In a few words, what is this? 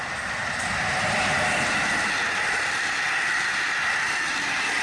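train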